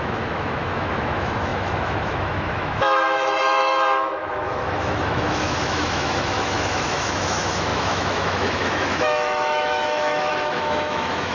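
Diesel locomotive horn from a sound-equipped N scale DCC model train, sounded twice: a blast of about a second and a half some two and a half seconds in, and a longer one of about two seconds near nine and a half seconds in. Under it runs a steady diesel engine rumble with running-train noise.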